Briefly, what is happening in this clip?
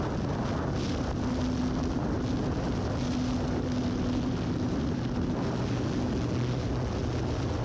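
Wind rushing over a GoPro mounted under an E-flite Carbon Cub S2 RC plane in flight.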